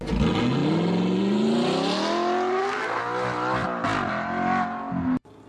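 Audi R8's 4.2-litre V8 through an Armytrix aftermarket exhaust, accelerating hard with its pitch climbing, easing briefly about four seconds in and pulling up again, then cut off suddenly just past five seconds.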